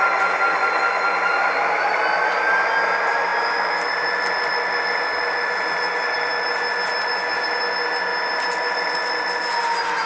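HO-scale model diesel locomotive running, a steady pitched hum that rises about one and a half seconds in, holds, and falls back near the end.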